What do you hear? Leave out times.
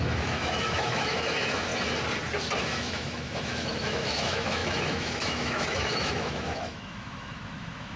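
Hydraulic demolition excavator with a concrete-crusher jaw working a heap of rubble: cracking concrete and clattering debris over the running diesel engine.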